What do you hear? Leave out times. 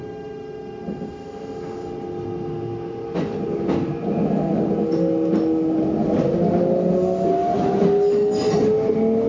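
Kintetsu electric train's traction motors whining, the whine rising steadily in pitch and growing louder as the train accelerates away from a station stop. Wheels clack at irregular intervals over the points and rail joints, heard from inside the front of the train.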